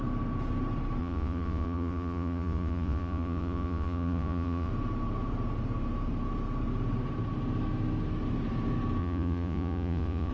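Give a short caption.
John Deere 7600's six-cylinder diesel running steadily under load while the tractor pulls a Rhino batwing rotary cutter through pasture grass. A steady high whine sits above the engine note.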